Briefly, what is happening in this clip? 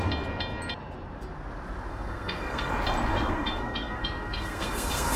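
A train horn sounds two long blasts in quick succession.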